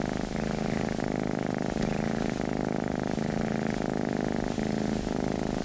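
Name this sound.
cat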